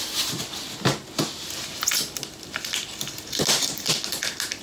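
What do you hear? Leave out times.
Knife blade being drawn along the seam of a styrofoam cooler lid, scraping and snagging on the foam in irregular clicks, crackles and short tearing scrapes.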